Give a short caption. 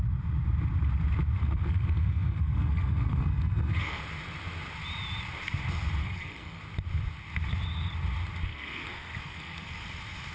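Wind buffeting the camera's microphone during a descent under an open parachute canopy.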